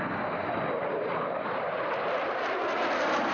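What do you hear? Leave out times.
Jet engine noise of three F-35A Lightning II fighters, each with a single Pratt & Whitney F135 turbofan, flying past in formation.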